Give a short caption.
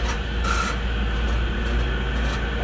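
Inside an E231-series commuter train car: a steady rumble of wheels on rail with scattered clicks.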